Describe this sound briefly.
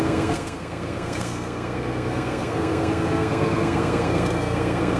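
Mercedes-Benz Citaro single-deck bus under way, heard from inside the passenger saloon: the diesel engine's low drone rises and falls in pitch as the bus accelerates and eases off, over road noise, with a few brief knocks and rattles.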